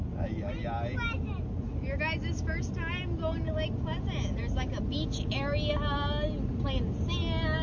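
Steady low road and engine rumble inside a moving car's cabin, with a young child's high-pitched vocalizing, wordless babble and squeals, coming and going over it.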